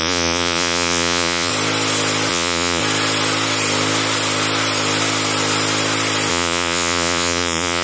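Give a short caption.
Mister Sawmill Model 26 portable bandsaw mill, its gasoline engine running at a steady speed as the band blade saws through a hard, seasoned red oak log.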